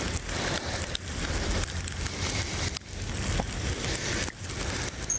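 Continuous rushing noise of a bicycle being ridden through falling snow, its tyres running on the snowy road.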